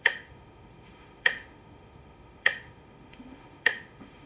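Metronome clicking at 50 beats per minute: four sharp clicks about 1.2 seconds apart.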